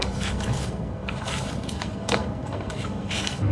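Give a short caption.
Dry eggshells being crushed by gloved hands on an enamel tray: irregular brittle crackles and crunches.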